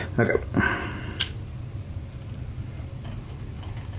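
A single sharp click from handling the hard drive in its drive tray caddy about one and a half seconds in, then only faint room tone.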